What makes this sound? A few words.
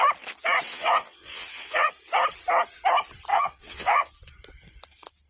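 dog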